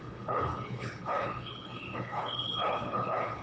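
A dog barking, four short barks spaced roughly a second apart, over a faint steady hum.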